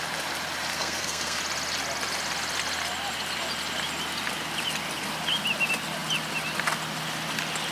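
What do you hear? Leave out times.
A horse trotting on a sand arena's footing, its hoofbeats soft over a steady outdoor background.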